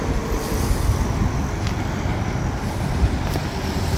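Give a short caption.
Steady low rumble of urban road traffic.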